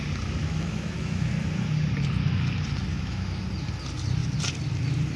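Outdoor background of a steady low hum under a faint hiss, with one sharp click about three-quarters of the way through and a short faint chirp at the end.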